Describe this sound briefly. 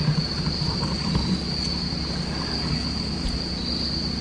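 Steady chorus of insects, a continuous high trill that does not change, with a few faint knocks and rustles.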